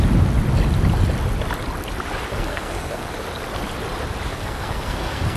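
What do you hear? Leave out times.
Wind buffeting the microphone over small sea waves washing and splashing against shoreline rocks.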